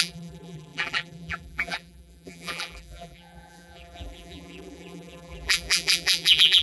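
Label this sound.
bulbul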